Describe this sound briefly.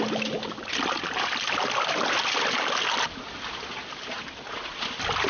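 Water splashing and sloshing in a large aluminium pot as raw whole chickens are washed by hand, in two spells.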